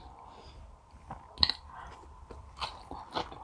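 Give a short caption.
Close-miked chewing of a soft potato zraza stuffed with minced meat, with many short wet mouth clicks and smacks.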